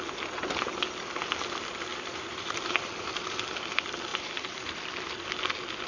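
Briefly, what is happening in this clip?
Trek 4500 mountain bike's tyres rolling over a gravel trail: a steady crackle of loose stones with many sharp clicks scattered through it.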